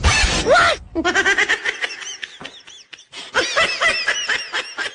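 A short rush of noise, then about four seconds of rapid, high-pitched laughter in quick repeated pulses.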